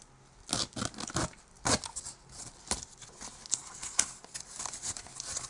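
A taped cardboard parcel being opened by hand: packing tape and cardboard tearing in short, irregular rips, with some crinkling of wrapping.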